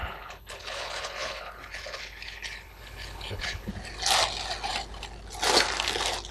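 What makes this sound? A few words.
oven bag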